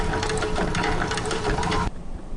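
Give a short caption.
Sewing machine stitching leather, running steadily with a rapid mechanical clatter.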